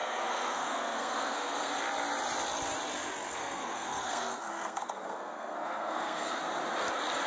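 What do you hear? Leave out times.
Purestock stock cars racing around an oval track, their engines running together in a steady loud din.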